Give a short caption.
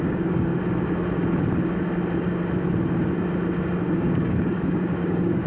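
Vehicle engine and tyres heard from inside the cab while cruising at a steady highway speed: a constant low drone that neither rises nor falls, over steady road noise.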